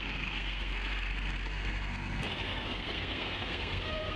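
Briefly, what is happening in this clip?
Heavy diesel lorries and cars passing close by on a wet road: engine rumble under a steady hiss of tyres on wet tarmac.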